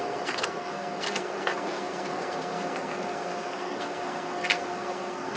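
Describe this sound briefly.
Scattered light clicks and brief scrapes of billiard cloth being cut and handled with a knife around a pool table pocket, over a steady hum.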